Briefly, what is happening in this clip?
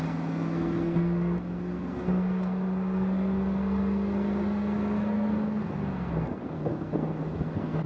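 2002 Camaro SS's LS1 V8 pulling on the highway, with wind and road noise in the open convertible cabin.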